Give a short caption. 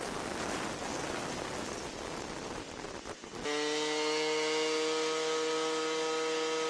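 Two-stroke scooter engines at high revs, heard from a moving scooter.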